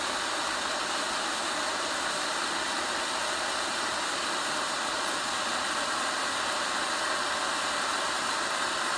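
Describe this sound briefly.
MSR DragonFly liquid-fuel stove burning white gas, its burner giving a steady hiss.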